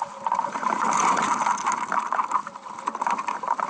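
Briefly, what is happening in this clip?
Wind buffeting the microphone and water rushing and splashing along the hull of a small sailboat heeled over in strong wind and waves.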